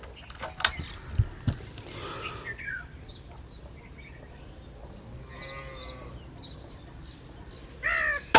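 A single sharp shot from a P15 air rifle near the end, followed about a quarter second later by a fainter crack. Earlier come a few light handling clicks and knocks.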